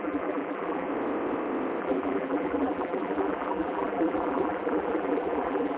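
Steady, loud machinery noise of a large ship under way, an even wash of engine and ventilation sound that does not change.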